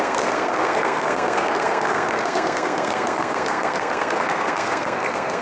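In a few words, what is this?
applause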